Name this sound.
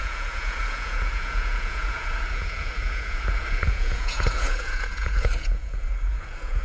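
longboard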